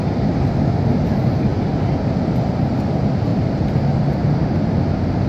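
Steady low rumble of breaking ocean surf, with wind buffeting the microphone.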